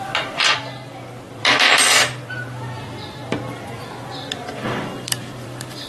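Stanley heavy-duty hand riveter being handled, its steel handles, jaws and nose piece clicking and clinking: a few sharp clicks, then a longer metallic rattle about one and a half seconds in, then scattered lighter clicks.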